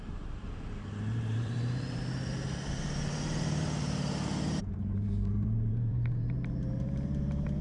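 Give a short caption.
Diesel engine of a Toyota LandCruiser towing a caravan through soft sand, worked hard under load with its pitch climbing steadily as it pushes up the dune.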